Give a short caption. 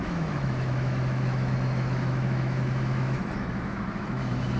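Kia Sportage 2.0-litre four-cylinder engine, running on E85, heard from inside the cabin under hard acceleration.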